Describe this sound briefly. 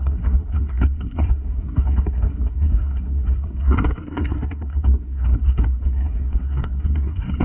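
Pram wheels rolling over paving slabs and cobblestones: a steady low rumble with frequent knocks and clicks as the chassis jolts over the stones and joints.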